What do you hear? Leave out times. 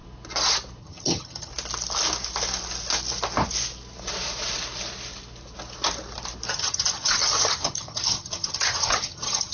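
Panini Recon foil packs of trading cards being torn open and handled: irregular sharp clicks and taps with several bursts of crinkling and tearing foil.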